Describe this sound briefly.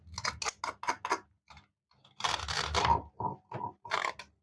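Wooden toy knife cutting plastic toy fruits on a wooden cutting board: scattered clicks and knocks.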